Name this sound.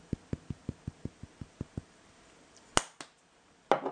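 spice shaker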